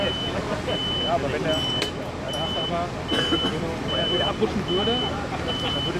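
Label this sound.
truck engine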